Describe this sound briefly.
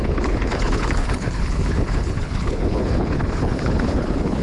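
Enduro motorcycle riding a trail, its low engine rumble mostly buried under steady wind noise on the microphone.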